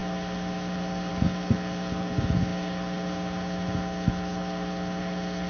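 Steady electrical mains hum in the sound system, with a few faint, short low knocks scattered through the middle.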